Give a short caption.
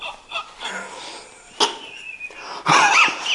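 A man's muffled vocal outbursts smothered into his shirt sleeve, short and breathy.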